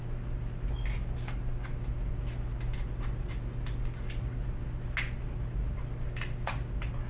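Kitchen shears snipping through crab leg shells: a run of sharp, irregular clicks and cracks, the loudest about five and six and a half seconds in, over a steady low hum.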